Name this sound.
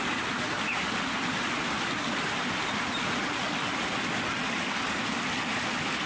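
stream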